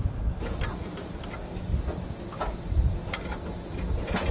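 Ship's deck-mounted machine gun firing, irregular thumps with sharp metallic clicks as the ammunition belt feeds, over a steady rumble of wind on the microphone.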